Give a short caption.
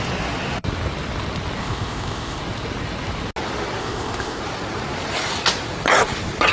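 Squid cooking in a clay pot over a wood fire, with a steady hiss.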